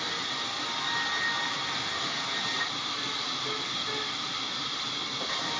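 Sawmill saw running with a steady, loud hiss and whir.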